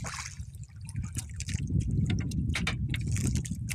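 Seawater splashing and dripping in short irregular bursts, over a steady low rumble.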